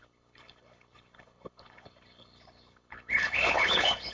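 A common loon dives under the lake surface, with a burst of splashing water about three seconds in after faint quiet water sounds.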